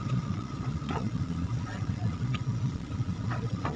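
Steady low engine hum, like a motor idling, with a few short faint clicks scattered through it.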